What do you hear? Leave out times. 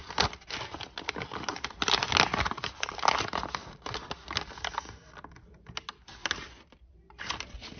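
Lego minifigure blind-bag packet being torn open and crinkled in the hands, with its paper leaflet unfolded and rustling.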